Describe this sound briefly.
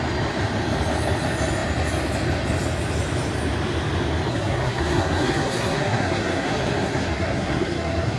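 Freight train cars rolling fast past at close range: a loud, steady rumble of steel wheels on rail with clicking over the joints and brief wheel squeals.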